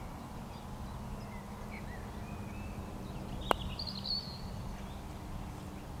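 A single sharp click of a putter striking a golf ball, a little past halfway through, against a quiet outdoor background with faint bird chirps before and after it.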